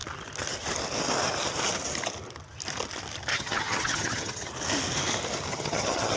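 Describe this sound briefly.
Close rustling and crackling of dry coconut palm fronds and leaf sheaths brushing against the phone at the crown of the palm, full of small snaps.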